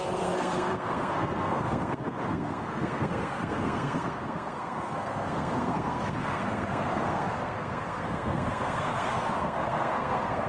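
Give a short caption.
Convoy of lorries and cars passing on a dual carriageway, engines and tyres running steadily, with trucks' air horns sounding.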